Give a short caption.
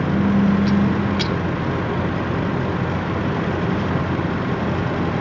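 Link-Belt 160X2 excavator's diesel engine running steadily while the boom and bucket are worked, with a few brief sharp clicks.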